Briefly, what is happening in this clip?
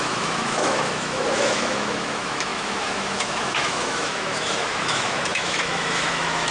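A metal spatula clinking a few times against a steel frying pan and tray as pan-fried buns are scooped out, over steady street noise with passing traffic.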